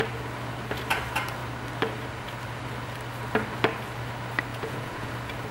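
Knitting needles clicking lightly against each other as stitches are worked from one needle to the other: faint, irregular single clicks, roughly one every half second to a second, over a low steady hum.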